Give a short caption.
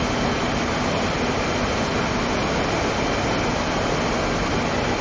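A steady, even rushing noise with no pitch to it and no breaks.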